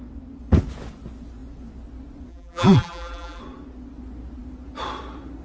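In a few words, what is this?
human breathing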